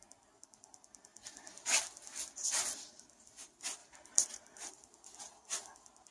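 Footsteps and rustling of someone moving about: a string of short, irregular scuffs, the loudest about one and a half seconds in and again near the end.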